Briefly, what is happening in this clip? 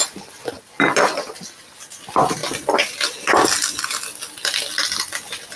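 Glass spice jars with spoons in them being picked up and set down on a kitchen worktop: a string of separate knocks, clinks and clicks.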